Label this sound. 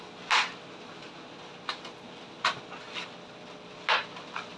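computer keyboard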